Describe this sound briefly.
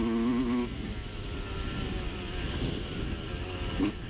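Dirt bike engine heard from on board while riding a gravel track, the revs rising and falling repeatedly as the throttle opens and closes.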